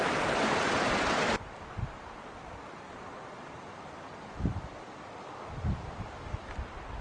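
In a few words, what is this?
wind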